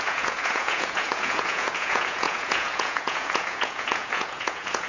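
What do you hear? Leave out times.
Audience applauding, many hands clapping at once.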